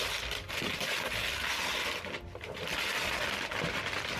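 Christmas wrapping paper being torn and pulled off a cardboard box: continuous tearing and crinkling of paper, with a brief lull about halfway.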